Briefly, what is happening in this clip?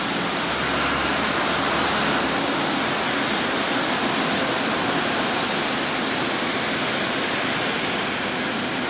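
Steady hiss of rain and city traffic.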